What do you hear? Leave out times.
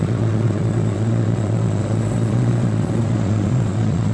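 A Columbia 350's six-cylinder Continental piston engine and propeller drone steadily, heard inside the cabin as the plane descends on approach to land.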